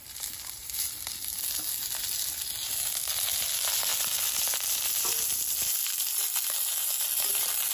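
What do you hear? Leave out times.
Metal spatula scraping and clinking in a kadai (Indian wok) as sliced onions fry in oil.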